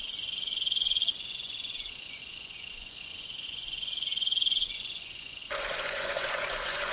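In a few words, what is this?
insects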